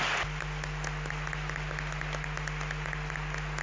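Applause: a dense burst of clapping in the first half-second, then thinning to scattered separate hand claps, a few a second. A steady low electrical hum runs underneath.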